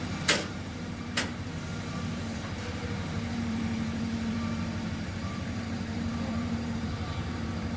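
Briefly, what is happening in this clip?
CAT 320C hydraulic excavator's diesel engine running steadily as the machine digs and swings, its pitch rising and falling with the hydraulic load.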